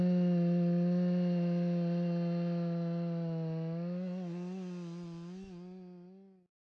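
Freshly ported Husqvarna 351 50cc two-stroke chainsaw running at high revs just out of the cut, its note held steady and wavering slightly about two-thirds in, then fading out near the end. The saw is not yet broken in and its carburettor not yet turned up.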